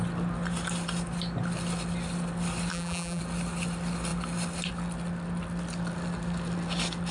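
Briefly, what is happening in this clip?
Close-up eating sounds of turon, a fried banana spring roll: chewing with scattered crunches, smacks and wet clicks, over a steady low hum.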